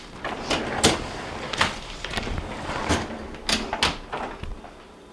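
Freezer drawer of a bottom-mount refrigerator being pushed in and pulled out on its track, with a string of knocks and clunks as the drawer door meets the cabinet and its seal.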